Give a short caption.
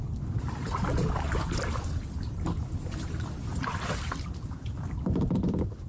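Kayak paddle strokes: the blade dips and splashes, with water trickling off it, over a steady low rumble.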